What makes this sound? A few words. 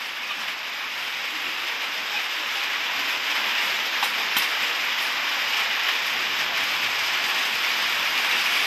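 stream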